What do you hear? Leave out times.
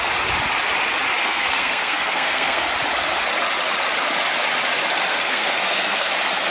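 Steady rush of a waterfall and the creek below it: a constant, even splashing hiss of falling and running water.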